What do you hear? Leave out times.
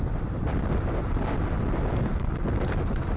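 Wind buffeting the microphone of a camera riding on a moving mountain bike.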